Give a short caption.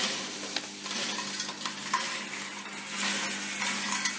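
Automatic hook attachment welding machine running: a steady hum under continuous metallic clatter and crackling.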